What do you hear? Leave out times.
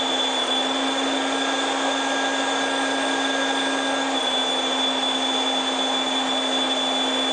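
Electric blower motor blowing air into a long plastic tube, running with a steady high whine over a low hum.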